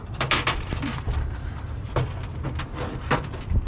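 Scattered light metal clicks and scrapes as a hood pin's threaded base is turned by hand in a hole cut through the hood's sheet metal, over a low rumble, with a thump near the end.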